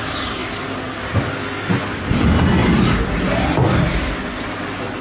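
Haas CNC milling machine spindle whine falling in pitch as the spindle winds down at the end of the cut. A few sharp clunks follow, then a loud rushing, sliding noise about two and a half seconds in, and another knock.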